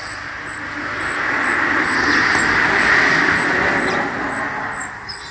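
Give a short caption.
A vehicle passing.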